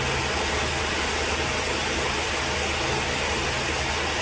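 Steady background hiss with a faint low hum underneath and no distinct events: constant room or recording noise.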